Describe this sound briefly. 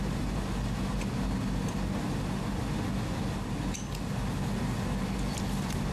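Steady low rumble with a faint low hum throughout, and a few faint light clicks of a pocket-knife blade scraping the insulation off a thin wire.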